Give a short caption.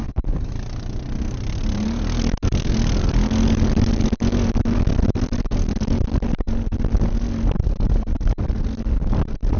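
Quad bike (ATV) engine running loud at speed on a dirt track, heard from the rider's own machine, the engine note breaking up and returning under heavy noise.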